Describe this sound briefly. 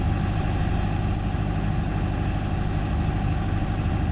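Cessna 172SP's four-cylinder Lycoming engine and propeller running steadily, heard from inside the cabin as an even drone.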